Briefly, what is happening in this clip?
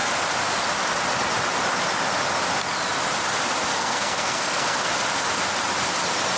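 Steady rushing noise, even and without a rhythm.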